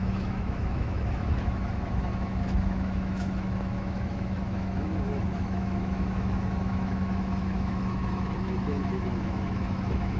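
Iveco Crossway LE city bus idling at a stop, its engine giving a steady, unchanging drone.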